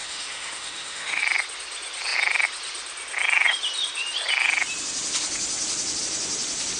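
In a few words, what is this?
frog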